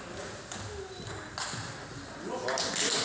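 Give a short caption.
Table tennis ball being played in a doubles rally: a few sharp clicks of the ball off bats and table, ringing slightly in a large sports hall.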